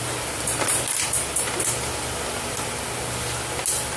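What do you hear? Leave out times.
Scattered sharp taps and clicks of kitchen handling in small clusters: chocolate tablets set down into an empty aluminium saucepan and their wrappers handled, over a low steady hum.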